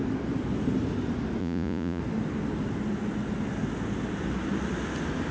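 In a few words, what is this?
tram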